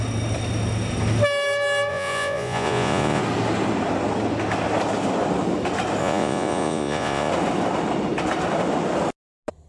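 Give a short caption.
D19E diesel-electric locomotive hauling a passenger train, its engine droning steadily.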